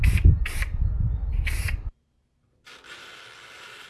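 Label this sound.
spray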